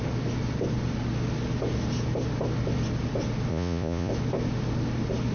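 Dry-erase marker writing on a whiteboard: a run of short, irregular marker strokes, over a steady low hum.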